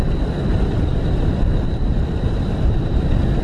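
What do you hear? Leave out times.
Steady low rumbling of wind buffeting the microphone over idling road vehicles.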